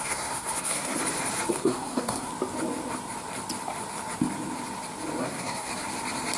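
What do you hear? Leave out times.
Coloured pencil shading on paper with light pressure in small circular strokes: faint, soft, regular scratching.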